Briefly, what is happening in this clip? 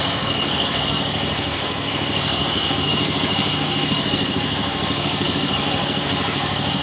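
Sawmill band saw running steadily: a constant engine-like drone with a high, even whine over it.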